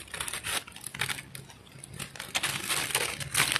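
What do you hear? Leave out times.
Soft crinkling of dry leaf litter and light scraping as a small knife trims the stem of a freshly picked bolete mushroom.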